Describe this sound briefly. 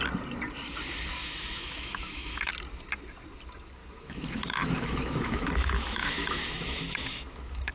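Scuba diver breathing through a regulator underwater.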